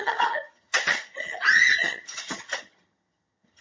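Children shouting and laughing, with one high-pitched scream that rises in pitch, the loudest sound, just under two seconds in. A sharp smack comes about a second in.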